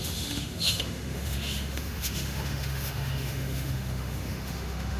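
A motor vehicle's engine humming low and steady, swelling about one and a half seconds in and easing off near the end, with a few faint clicks.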